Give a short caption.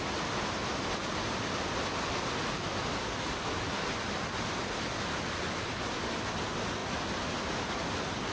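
Creek water rushing over boulders in a whitewater cascade, a steady, loud rush that does not change.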